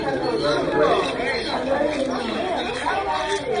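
Overlapping chatter of many children's voices talking at once at their lab tables.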